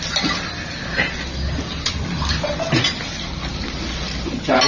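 Dishes and cutlery clinking now and then as people eat from plates, over a low murmur of the room. A man starts talking near the end.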